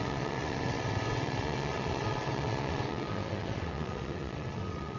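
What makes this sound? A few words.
garbage truck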